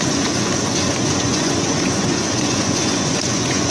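Steady mechanical running noise of a twin-screw extruder snack puffing line, with a high hiss, light ticking and one sharp click about three and a half seconds in.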